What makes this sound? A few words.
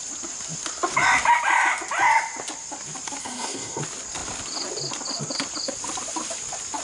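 chicken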